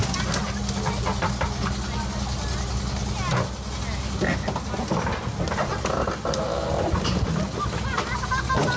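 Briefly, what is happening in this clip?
Backhoe loader's diesel engine running steadily while its bucket bashes a burnt-out car body, with several loud crashes of crumpling metal at irregular intervals.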